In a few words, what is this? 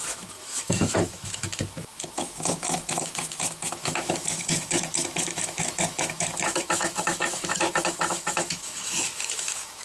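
cordless drill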